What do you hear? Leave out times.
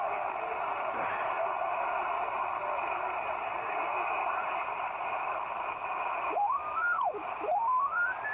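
Elecraft KX2 transceiver's speaker playing distant single-sideband voices from the 20-metre band, thin and narrow-sounding over steady hiss.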